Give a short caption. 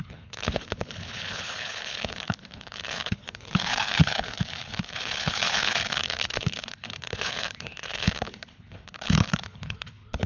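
Fireworks display: a rapid, continuous barrage of launch thumps and aerial bursts over dense crackling and hissing.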